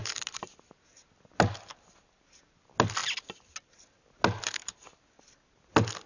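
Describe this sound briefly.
Forged axe on a 75 cm handle chopping into a felled, very dry log to buck it.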